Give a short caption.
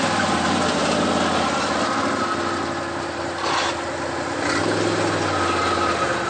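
Can-Am Maverick side-by-side's engine idling and revving up and down several times while crawling over rock ledges. There is one sharp knock late on.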